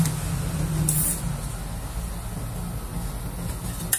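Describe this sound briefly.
Steel spatula scraping across a stainless cold plate as it rolls up a thin sheet of frozen ice cream, in several short scrapes, over a steady low machine hum.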